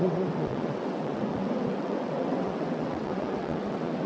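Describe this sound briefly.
Steady rushing of a mountain stream, an even hiss of flowing water.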